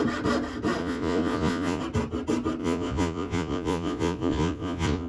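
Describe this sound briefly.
Coping saw cutting a cope in white crown molding, following the profile.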